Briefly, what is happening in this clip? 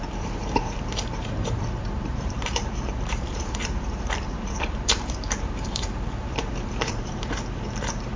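Close-miked chewing of a chargrilled chicken skewer, with many small wet mouth clicks and smacks and a few louder ones scattered through.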